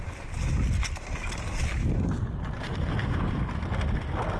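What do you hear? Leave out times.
Mountain bike tyres rolling over dry fallen leaves on a dirt singletrack, with the bike rattling and wind buffeting the microphone.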